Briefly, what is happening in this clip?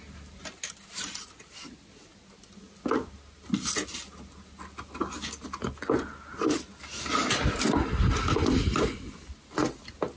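Hands handling the wiring on a Strat pickguard: scattered small clicks and taps.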